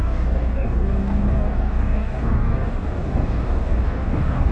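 Tokyo Monorail car running at speed through a tunnel, heard from inside the cabin: a steady low rumble with a faint whine from the drive.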